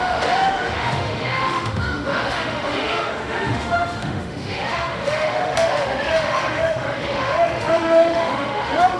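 Basketball dribbled on a hardwood gym floor, the bounces echoing in the large hall, over a steady mix of indistinct voices from players and onlookers.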